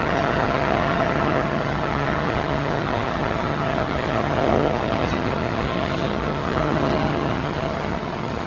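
Boeing 777-200ER's twin GE90 turbofans at takeoff thrust as the airliner lifts off and climbs out: a steady jet roar with a held humming tone, easing slightly near the end.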